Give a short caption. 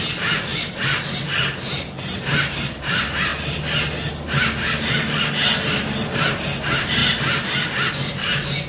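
Lego EV3 robot's motors turning the faces of a Rubik's cube one after another in a fast, even rhythm of short motor whirs and plastic cube layers rotating, as it works through a beginner-method solve.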